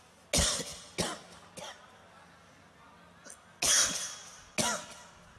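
A man coughing in two bouts of three sharp coughs each, about a second apart.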